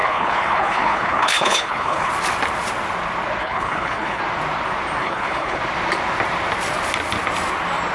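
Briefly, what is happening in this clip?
Steady background noise of a busy street-food stall, with a few light clinks and taps of metal utensils.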